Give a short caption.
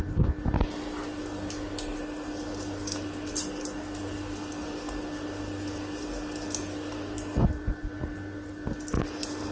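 An African grey parrot nibbling food held in its foot: faint small crunching ticks.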